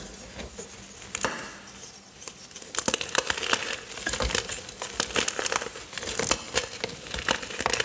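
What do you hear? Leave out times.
Hands crushing and crumbling chunks of gym chalk coated in cornstarch: a dense, continuous crunching and crackling as the pieces break apart in the fingers and fall back onto the powder.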